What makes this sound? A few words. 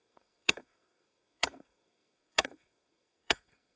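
sledgehammer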